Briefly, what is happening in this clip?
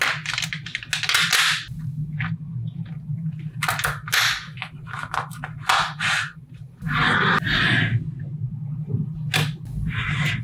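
Small magnetic balls snapping and clacking together as they are joined and pulled apart: sharp, irregular clicks, some in quick clusters.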